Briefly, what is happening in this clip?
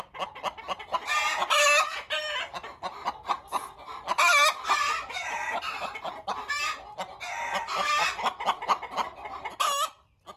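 A flock of chickens clucking and calling.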